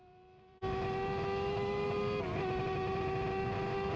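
An F1000 open-wheel race car's motorcycle-derived engine, heard onboard, droning at a steady, flat pitch instead of rising through the revs. It jumps sharply louder under a second in and wavers briefly about two and a half seconds in. This is the noise the engine is not supposed to make, the sign of the engine failing.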